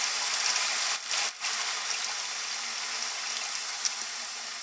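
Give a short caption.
Hailstorm: hailstones and rain pelting down, extremely loud, with many sharp individual hits.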